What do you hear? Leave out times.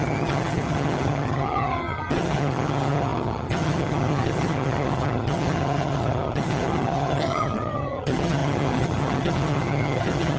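Fireworks display going off.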